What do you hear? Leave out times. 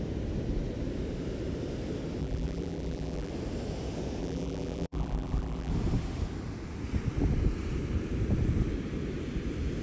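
Wind buffeting the microphone over the steady rush of heavy storm surf, driven by a major hurricane offshore.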